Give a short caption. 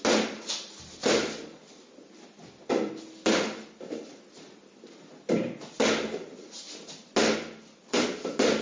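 A basketball being shot at a portable hoop, thudding off the backboard and rim and bouncing on a hard floor. The impacts come in runs of quick bounces that die away, again and again.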